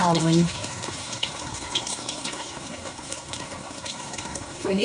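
Fish curry simmering in a pan just after its hot tempering has gone in: a soft, steady hiss with faint scattered pops, between a voice at the start and near the end.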